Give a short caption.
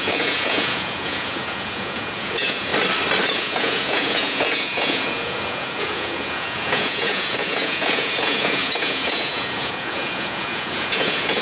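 Covered hopper cars of a manifest freight train rolling past close by, their wheels clattering on the rails.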